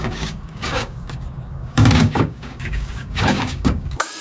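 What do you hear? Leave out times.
Sharp knocks and taps of wood as the cut cabinet panels are handled and worked at with a hand tool.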